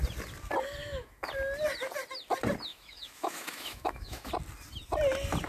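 Chickens clucking: short calls at irregular intervals, growing busier near the end.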